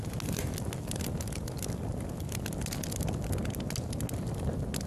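Fireplace fire crackling faintly: scattered soft pops and ticks, a close pair about three and a half seconds in, over a low steady rumble of the flames.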